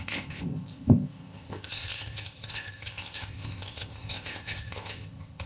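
Metal spoon whisking aloe vera gel and olive oil in a small ceramic bowl: quick clicking and scraping against the bowl's sides, starting about one and a half seconds in after a few knocks as the bowl is picked up, and getting faster near the end. A steady low hum runs underneath.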